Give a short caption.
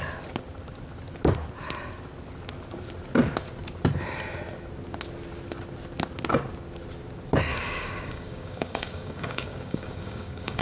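Splitting axe striking and splitting rounds of frozen firewood on a chopping block: sharp, irregular cracks of the blade biting and the wood bursting apart, with pauses as the next round is set up. Lighter knocks of split pieces falling come in between.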